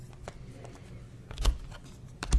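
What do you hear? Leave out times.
Scattered light clicks and taps.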